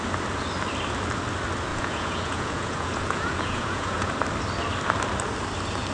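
Steady, even outdoor background hiss with a few faint, short bird chirps scattered through it.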